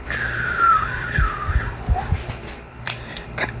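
Small clicks and light handling noises of an eyeliner pencil being capped and turned in the fingers, with a sharp click about three seconds in. A faint, thin, high wavering tone sounds during the first couple of seconds.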